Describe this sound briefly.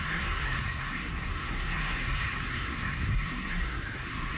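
Can-Am Outlander 650 ATV's V-twin engine running at low trail speed, its pitch rising and falling with the throttle.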